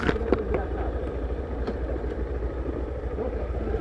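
Honda motorcycle engine idling steadily with the bike standing, a few sharp clicks in the first half second.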